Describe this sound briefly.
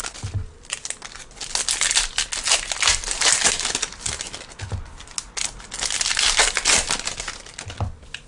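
Foil trading-card pack wrappers, Panini Contenders basketball packs, being torn open and crinkled by hand, one pack after another.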